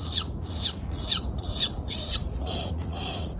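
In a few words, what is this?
animal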